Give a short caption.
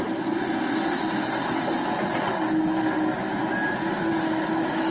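Komatsu PC78US mini excavator's diesel engine running steadily as it digs soil, with a constant hum.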